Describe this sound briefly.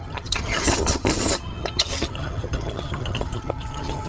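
Close-miked eating: spicy fire-chicken instant noodles slurped and chewed, with crunchy bites and wet chewing clicks.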